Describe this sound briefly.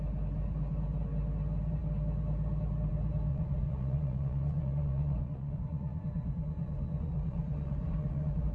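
Bus engine running, heard from inside the passenger saloon as a steady low drone.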